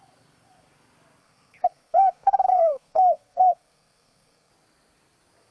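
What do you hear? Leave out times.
Spotted dove cooing.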